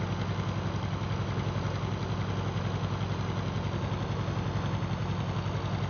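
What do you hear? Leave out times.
Mitsubishi A6M5 Zero's Nakajima Sakae 14-cylinder radial engine running steadily on the ground with the propeller turning.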